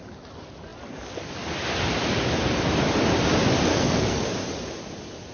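Ocean surf: one wave surges in and breaks, building over about a second, loudest in the middle, then washing back and fading.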